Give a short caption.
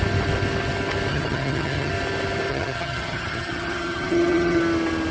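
Boat's outboard motor running steadily at low speed.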